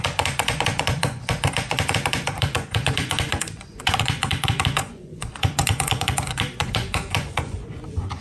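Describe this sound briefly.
Fast typing on mechanical gaming keyboards with blue and red switches, an Acer Predator Aethon 500 and an HP Pavilion Gaming Keyboard 800. Dense runs of key clicks are broken by brief pauses.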